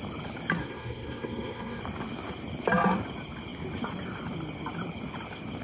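Crickets chirring in a steady high continuous drone, with a few faint scattered clicks and a brief voice-like sound about halfway through.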